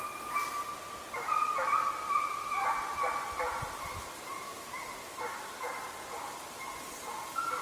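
Russian hounds giving tongue as they run a hare's trail: long, drawn-out baying notes with short breaks, at times two voices overlapping. The continuous voice is the sign that the pack is on the scent and driving the hare.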